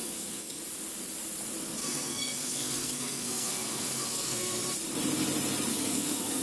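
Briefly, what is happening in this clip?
Wood-Mizer LT70 electric band sawmill cutting along a log.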